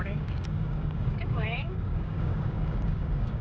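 Steady low road and engine rumble heard inside a moving car's cabin, with a few short vocal sounds from a voice over it.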